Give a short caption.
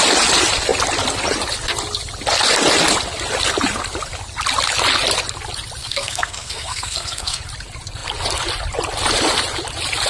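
Shallow pond water splashing and sloshing in uneven surges as someone wades through it. Later it gives way to a steady low rumble that drops out briefly.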